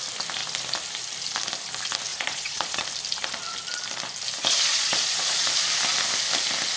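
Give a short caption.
Milkfish steaks frying in hot oil in a pan: a steady sizzling hiss with scattered crackles and pops.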